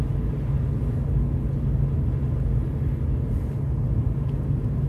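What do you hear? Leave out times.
Steady low rumble of a vehicle driving on a snow-covered road, heard from inside the cabin: engine and tyre noise with no distinct events.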